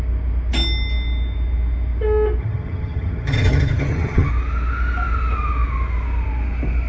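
Subway train's electric traction motors pulling away in a tunnel: a steady low rumble under a motor whine that rises and then falls in pitch from about three seconds in, with a higher tone climbing near the end. A single ding about half a second in, followed by a short run of stepped beeps.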